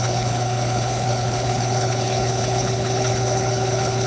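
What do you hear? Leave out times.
Electric potter's wheel running steadily, its motor giving a constant low hum with a few fainter steady whines above it.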